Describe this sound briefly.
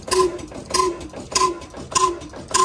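Exhaust beats of a large old black oil (diesel) stationary engine running slowly.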